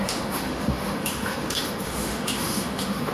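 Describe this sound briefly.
Two people eating rice and dal with their hands, close to the microphone: wet chewing, lip smacks and fingers squishing food, heard as many irregular short clicks.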